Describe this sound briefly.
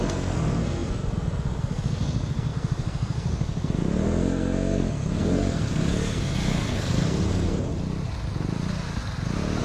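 Motorcycle engine ridden along a dirt trail, its pitch rising and falling over and over as the throttle is opened and closed, heard close up from the rider's camera.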